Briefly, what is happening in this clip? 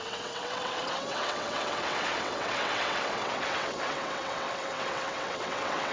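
Radio-controlled model airplane's motor and propeller, heard from a camera on board.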